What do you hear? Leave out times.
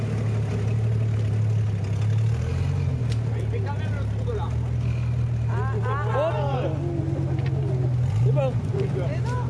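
Off-road 4x4 engines working at low speed through deep mud, the revs rising and falling as the wheels claw for grip.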